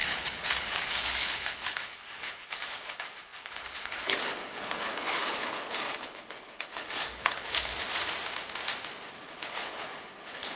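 Clams in their shells sizzling as they hit a hot stainless steel pan of sautéed garlic and chilli, a steady crackling hiss, with frequent clacks of shells knocking against each other and the pan as a spatula stirs them.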